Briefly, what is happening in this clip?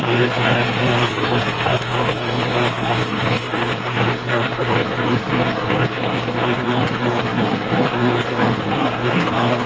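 Rollem BCSii business card cutting and slitting machine running: a steady, loud mechanical drone with a strong low hum.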